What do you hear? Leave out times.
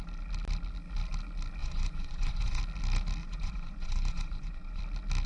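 Loud, steady rumble of wind and road vibration on a bicycle-mounted action camera while riding, with no clear separate events.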